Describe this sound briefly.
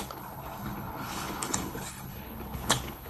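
Close-up eating of crispy battered fish.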